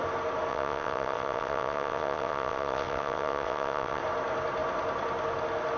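Boring machine running steadily, its long, thin boring spindle turning inside a D4CB engine block's balance shaft bushing bore as the new bushing is bored to size. It gives an even, multi-toned hum.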